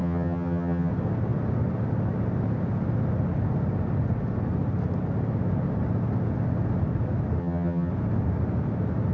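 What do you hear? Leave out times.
Steady running noise of a vehicle cruising on a highway: a constant low engine hum mixed with tyre and wind rush.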